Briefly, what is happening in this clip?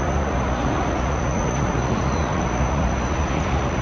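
EH500 electric locomotive moving slowly.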